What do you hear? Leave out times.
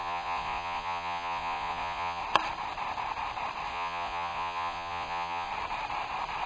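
Steady static hiss.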